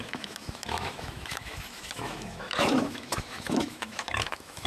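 A pig grunting a few short times as it walks, with scattered light clicks of steps on tarmac.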